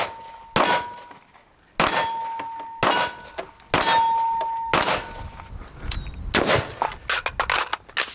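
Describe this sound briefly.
Single gunshots from a pistol and an AR-15-style rifle, fired one at a time at uneven intervals, about thirty in all.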